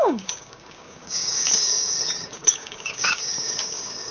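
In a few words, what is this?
lovebird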